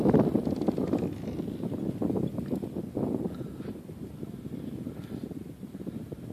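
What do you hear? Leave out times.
Wind buffeting the microphone: a low, unpitched rumble that gradually dies down.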